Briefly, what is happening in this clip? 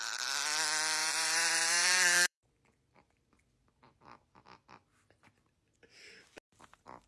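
A small dog howling into an earphone microphone held at its mouth.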